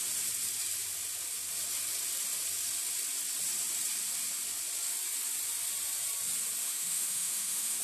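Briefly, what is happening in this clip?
Hardware weighing and packing line running: vibratory bowl feeders and conveyors shaking small metal parts such as screws, making a steady, high, hissing metallic rattle.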